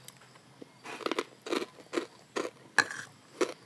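A person chewing a spoonful of chili paste with pork cracklings, crunching about twice a second, starting about a second in.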